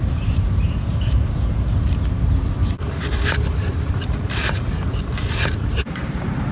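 A cleaver chopping vegetables on a wooden cutting board: three sharp knocks about a second apart in the middle, with quieter clicks and handling sounds of food preparation around them.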